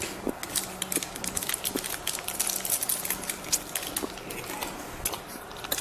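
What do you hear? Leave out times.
Close-miked eating sounds: bites and chewing, with a dense run of small sharp crunches and mouth clicks.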